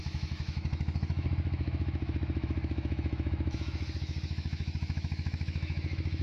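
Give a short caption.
Engine-driven homemade circular sawmill running steadily, its large blade ripping lengthwise through a jowar (Senna siamea) log in three long cuts, with short stretches between where only the engine and free-spinning blade are heard while the log is repositioned.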